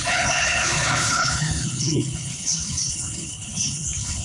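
A rooster crowing once, a call of nearly two seconds at the start, followed by a few faint short high chirps.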